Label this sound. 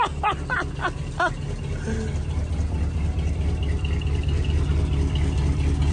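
car engine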